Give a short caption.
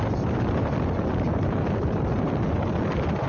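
Steady, loud running noise of a moving train, heard from on board.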